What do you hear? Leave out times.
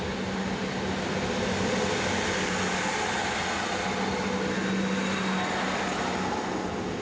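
NS DM '90 'Buffel' diesel railcar passing close by.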